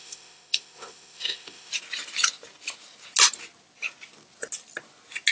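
A square of paper being folded and creased by hand: faint, scattered rustles and crackles, with one louder crisp crackle about three seconds in.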